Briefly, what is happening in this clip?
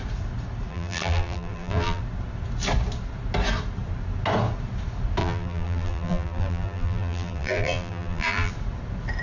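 Kitchen knife slicing carrots on a wooden cutting board.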